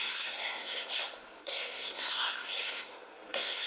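A utensil scraping and stirring in a pan of white sauce, flour cooked in oil with milk stirred in, in uneven strokes. A sharp click comes about one and a half seconds in, and the scraping eases off briefly near the end.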